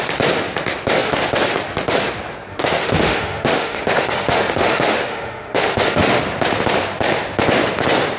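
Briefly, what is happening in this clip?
Fireworks going off in a dense, continuous barrage.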